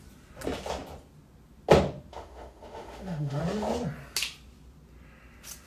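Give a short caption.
A man's short wordless vocal sounds, hums and murmurs with a gliding pitch, between scattered small clicks and taps from marker work on paper.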